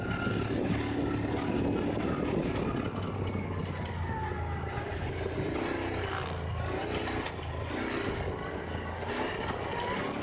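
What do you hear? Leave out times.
An engine running steadily with a low drone, under a broad rushing noise.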